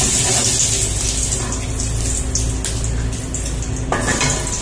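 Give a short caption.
Hot oil sizzling steadily in a wok on a gas burner, with a few light clicks of a metal spatula against the wok and a stone mortar.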